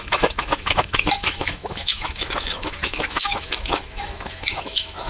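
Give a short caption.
Close-miked eating sounds.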